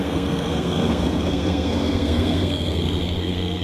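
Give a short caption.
Ford 8340 tractor's six-cylinder turbo diesel, straight-piped, working hard under load as it pulls a Massey Ferguson round baler gathering hay.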